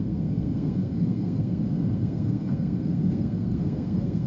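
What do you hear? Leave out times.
Steady cabin roar of a Boeing 737-800 in flight: its CFM56-7B turbofan engines running with rushing airflow, heard from a window seat over the wing. The deep rumble is even and does not change, as on the approach before landing.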